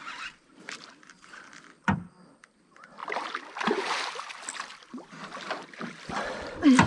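A hooked barramundi splashing and thrashing at the surface beside a small boat, the water noise starting about three seconds in and loudest near the end. A single sharp knock comes a little before the splashing begins.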